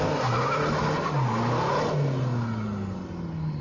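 Diesel pickup truck doing a burnout: the engine revs up and down while the tyres spin and screech on asphalt. The screech stops about halfway through and the engine winds down.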